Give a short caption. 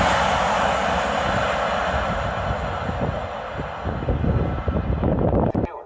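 Passenger train of Thello coaches passing through the station at speed.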